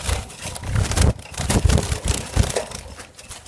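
Handling noise in a finch cage: dry grass nesting material rustling and crackling as a plastic feeder dish is pushed in, with a few dull knocks of the dish against the cage.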